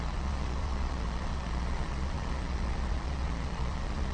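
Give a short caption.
Steady low drone of idling diesel semi-trucks and road traffic, unchanging throughout.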